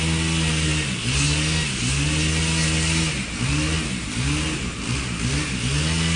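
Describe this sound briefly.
Chainsaw running continuously, its pitch repeatedly dipping and climbing back in quick runs.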